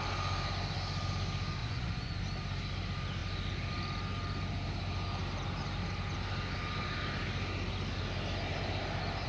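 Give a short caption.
Class 47 diesel locomotive's Sulzer twelve-cylinder engine running under load with a steady low drone as it hauls a train of coaches past.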